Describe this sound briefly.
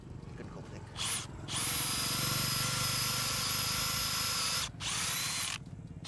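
DeWalt brushless cordless drill boring into a log with a 35 mm wood bit: a steady motor whine in several runs, with short pauses between them.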